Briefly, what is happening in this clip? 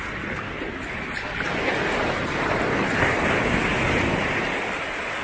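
Small Atlantic surf breaking and washing up a sandy beach in a steady hiss.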